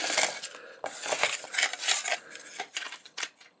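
Hard plastic action-figure parts clicking, rattling and scraping as they are handled, with a wing being worked off and onto its peg. There are irregular scrapes through the first half and a few sharp clicks near the end.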